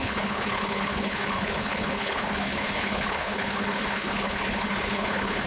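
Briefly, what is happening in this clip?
Heavy diesel engines of a mobile crane and semi-trucks running steadily with a low hum, the pitch changing abruptly several times.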